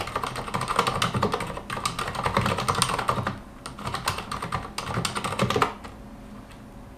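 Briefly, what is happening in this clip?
Typing on a Durgod Taurus K310 mechanical keyboard with Cherry MX Silent Red linear switches: a rapid, continuous patter of keystrokes.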